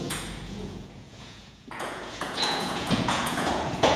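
Table tennis ball clicking sharply against bats and the table: one click about a third of a second in, then a quick run of clicks from about two seconds in.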